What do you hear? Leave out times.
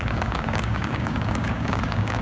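Steady rain, with many close, separate drops ticking over a continuous hiss and a low rumble underneath.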